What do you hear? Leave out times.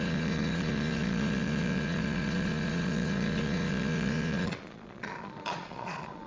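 Jura E8 super-automatic espresso machine making a caffè barista.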